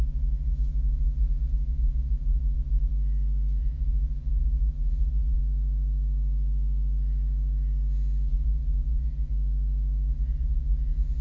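Steady low electrical hum with a stack of overtones, unchanging throughout: mains hum picked up by the recording.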